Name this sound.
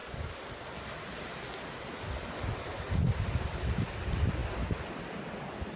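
wind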